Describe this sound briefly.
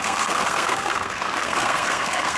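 Dry ziti pasta poured from a cardboard box into a pot of boiling water.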